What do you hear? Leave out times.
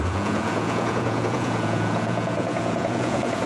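Diesel engine of a crawler dozer running steadily under load as it pushes soil with its blade.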